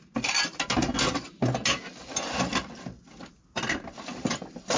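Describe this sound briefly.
Hand ratchet wrench clicking in several short runs, the pawl ratcheting as a fastener is turned by hand.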